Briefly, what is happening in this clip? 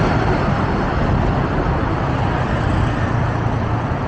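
Steady road traffic noise from passing cars.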